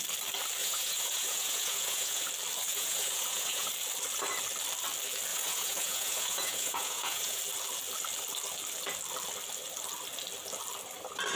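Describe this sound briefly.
Sliced vegetables sizzling steadily in hot oil in an aluminium kadai, slowly getting quieter, with a few light clicks of a metal spatula.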